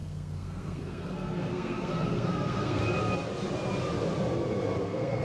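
A fixed-wing aircraft flying past, a steady engine drone that swells about one and a half seconds in, with its pitch sliding slowly down.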